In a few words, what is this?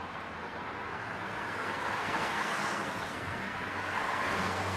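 police vans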